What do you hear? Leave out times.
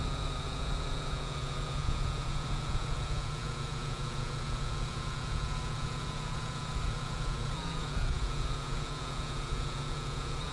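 Drone's electric motors and propellers whining steadily, heard from a camera carried on the drone, the pitch wavering slightly as it flies. A heavy low rumble of wind and vibration lies underneath.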